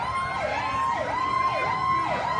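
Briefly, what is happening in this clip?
Several fire-truck sirens sounding together: a fast yelp warbling over slow, long rising-and-falling wails.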